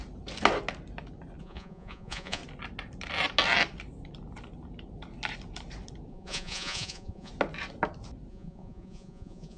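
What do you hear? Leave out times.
Things being handled and packed into a handbag on a desk: scattered light clicks, small knocks and short rustles.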